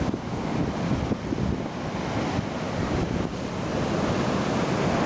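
Rough storm sea surging and breaking against a harbour wall, with strong wind buffeting the microphone as a low, uneven rumble.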